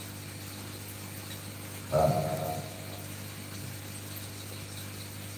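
Steady low electrical hum from the microphone and sound system. A single short vocal sound, under a second long, comes a little over one and a half seconds in.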